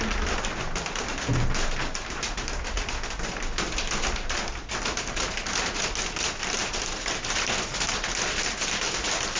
Port Carlisle, Cumbria, UK - Hailstorm
Hail falling on plastic roof. ST350 mic, binaural decode
United Kingdom, European Union, 26 April 2013, 15:20